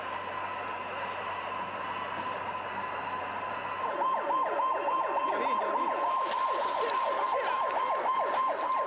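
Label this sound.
siren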